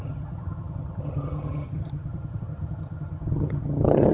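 Trail dirt bike engine idling with a steady low pulsing, then briefly louder about four seconds in as the revs rise.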